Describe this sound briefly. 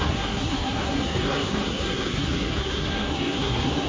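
Steady machinery hum and rumble of a workshop or warehouse, with a faint steady whine and a few light clicks.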